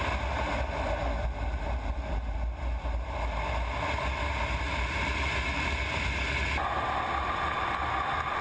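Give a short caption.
Jet fighter engines running: a loud, steady noise.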